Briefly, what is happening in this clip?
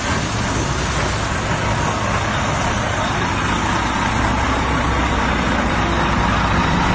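Articulated lorry's diesel engine running steadily at low speed as it creeps through a tight turn.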